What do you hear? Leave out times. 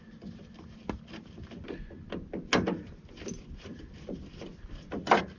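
Hands handling a turn-signal bulb and its socket.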